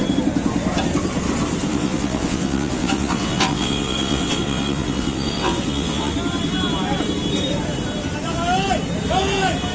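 Busy street ambience: crowd chatter over a running vehicle engine, with a few sharp knocks. Near the end a voice calls out several times in rising-falling shouts.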